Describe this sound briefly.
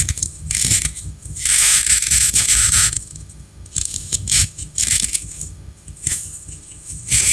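Hands handling resin fairy-house figurines: a dozen or so short rustling, scraping bursts as the pieces are picked up, moved and set down again on artificial grass.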